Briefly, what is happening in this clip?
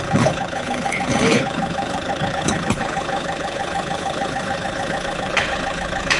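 Forklift engine running steadily with a constant whine as its fork moves a dozer track chain along the concrete.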